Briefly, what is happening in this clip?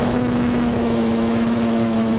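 Multirotor drone's motors and propellers heard close up from the drone's own camera: a loud, steady buzz whose pitch shifts a little as the craft manoeuvres.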